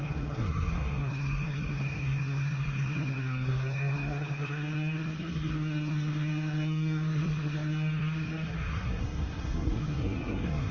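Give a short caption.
Racing kart engine running hard on track, heard from onboard.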